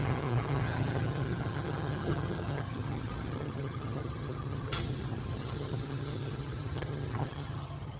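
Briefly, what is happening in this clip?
Polaris side-by-side UTV's gasoline engine running while driving, its pitch shifting with the throttle.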